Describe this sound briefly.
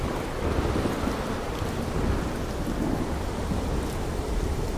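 Thunderstorm: steady heavy rain with low thunder rumbling continuously underneath.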